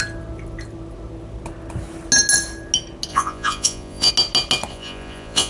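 Paintbrush clinking against a glass water jar while being rinsed and tapped off: one loud ringing clink a couple of seconds in, then lighter ticks, a quick run of four taps, and two more near the end.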